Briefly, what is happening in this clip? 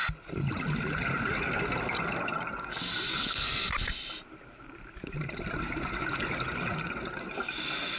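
Scuba regulator breathing underwater.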